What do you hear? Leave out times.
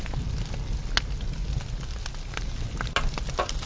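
Wood fire crackling: a steady low rumble with frequent irregular sharp pops and snaps.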